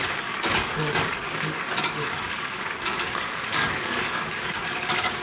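Cabbage, potatoes and sliced sausages sizzling steadily in a frying pan as they are stirred with a plastic slotted spoon, which scrapes and clacks against the pan several times.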